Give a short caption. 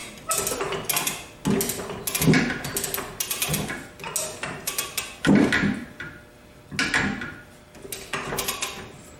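Irregular metal clanks and rattles as the cylinder block of a Quincy 325 two-stage air compressor, hung from a chain hoist, is rocked and worked up off the crankcase, with its pistons and connecting rods loose inside.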